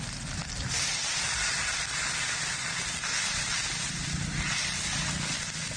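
Hot oil sizzling and crackling in a frying pan, a steady hiss that grows louder about a second in.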